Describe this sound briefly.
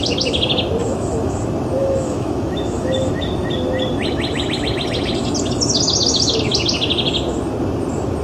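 House wren singing.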